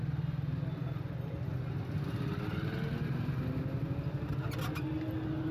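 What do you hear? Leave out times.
Busy market street ambience: a motor vehicle engine runs close by.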